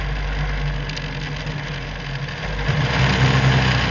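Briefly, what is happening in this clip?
Racing kart engine heard on board at race pace, its pitch and loudness dropping a few times as it slows for corners and rising again on the straights.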